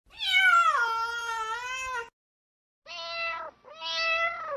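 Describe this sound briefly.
Tabby cat meowing over and over: about fourteen loud meows, some short and others long and wavering, with brief pauses between them.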